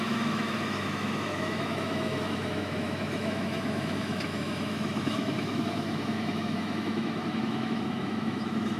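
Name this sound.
bulldozer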